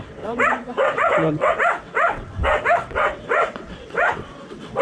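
A dog barking in quick succession, about three short barks a second, with a brief pause near the end.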